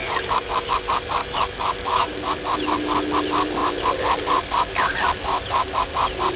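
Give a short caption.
Wild animal chorus.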